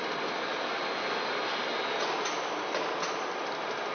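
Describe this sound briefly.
Caterpillar-type plastic pipe haul-off machine running, giving a steady mechanical noise with occasional sharp clicks.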